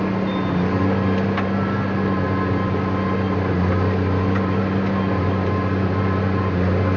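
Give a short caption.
Tractor engine running steadily, heard from inside the closed cab: a constant low drone with no change in pitch.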